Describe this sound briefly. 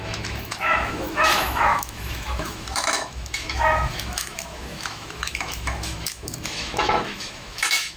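A dog barking repeatedly in many short barks.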